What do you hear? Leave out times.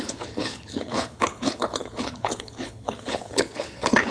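Close-miked eating: biting into and chewing a macaron, the crisp shell crunching in many small crackles between quieter pauses.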